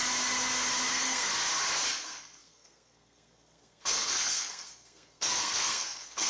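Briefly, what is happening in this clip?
Countertop blender running loud at full speed.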